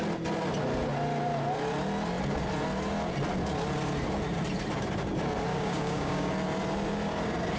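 Rally car engine heard from inside the cockpit, pulling hard away from the stage start. Its pitch climbs and drops several times as it runs up through the gears and into the first bends.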